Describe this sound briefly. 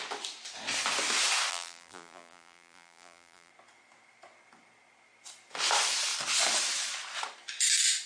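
Cardboard shipping boxes handled on a desk: a run of rustling, scraping and knocks.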